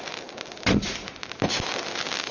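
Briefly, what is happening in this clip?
Multi-shot consumer fireworks firing shot after shot overhead.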